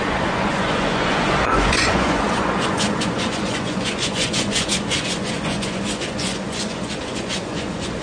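Red silicone pastry brush spreading melted butter over a thin rolled-out dough sheet: quick, repeated soft strokes. Two sharp knocks come first, about one and a half seconds in.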